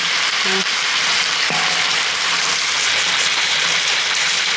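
Chunks of marinated pork belly sizzling in hot oil in a large black wok, seared on all sides before the marinade goes in, while a metal ladle turns them; the ladle knocks sharply on the wok once, just under two seconds in.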